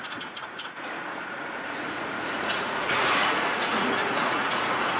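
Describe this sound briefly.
Factory rail transfer cart rolling on steel floor rails with a steady rumble and short, repeated high squeals from its wheels.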